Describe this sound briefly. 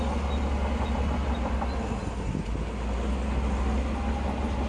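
Heavy diesel earthmoving machinery running under load.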